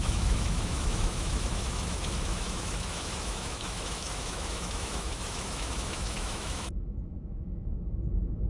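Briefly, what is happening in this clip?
Steady rain falling, a dense even hiss over a strong low rumble.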